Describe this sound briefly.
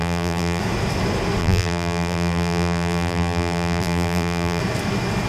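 Handheld can opener worked on a can of tomato sauce.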